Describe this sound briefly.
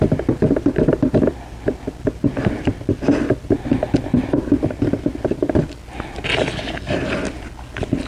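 A wooden paint stick stirring thick pigmented epoxy resin in a plastic mixing cup: fast, uneven scraping and knocking strokes against the cup's plastic wall.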